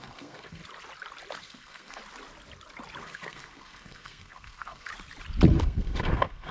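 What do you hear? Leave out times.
Water washing along a canoe's hull as it glides downstream.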